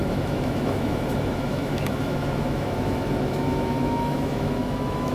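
Tram running along its track, heard from inside the driver's cab: a steady rumble with a faint electric motor whine that rises slightly in pitch in the second half as the tram picks up speed.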